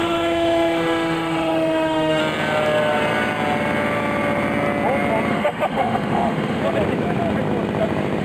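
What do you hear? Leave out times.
Engine and propeller of a radio-controlled aerobatic model plane buzzing as it flies overhead, its pitch rising and falling with throttle and passes.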